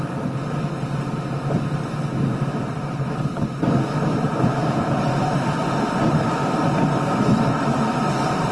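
A car's own driving sound, engine and tyres on the road, heard from inside the cabin and sped up along with the picture. It runs as a steady, dense noise and gets a little louder about three and a half seconds in.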